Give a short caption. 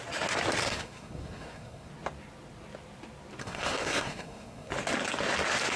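Close-up eating of a fried chicken sandwich: chewing and the rustle of its paper wrapper as it is handled, in short bursts.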